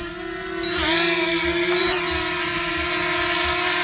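Small consumer quadcopter drone hovering low as it comes down to land, its propellers making a steady, high whine.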